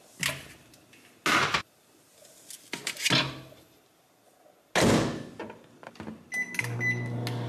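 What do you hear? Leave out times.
Kitchen clatter of dishes and utensils, clicks and knocks.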